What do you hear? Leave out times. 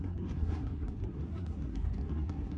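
Airbus A350-900 cabin rumble as the airliner rolls on the ground after landing.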